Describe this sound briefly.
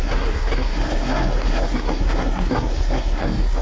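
Wind buffeting the microphone on a moving motorcycle: a loud, steady low rumble with constant rapid crackling.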